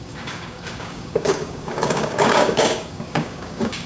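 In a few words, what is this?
barber tools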